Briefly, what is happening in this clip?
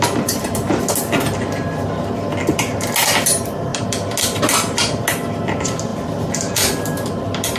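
Small, scattered clicks and ticks of hand assembly of a metal-framed counter-height chair: a hand tool and fasteners being worked at the underside of the seat.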